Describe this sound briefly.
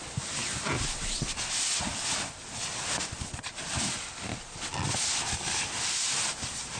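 The nylon shell of a down sleeping bag rustling and swishing in repeated bursts as it is folded and packed into a stuff sack, with a few soft knocks.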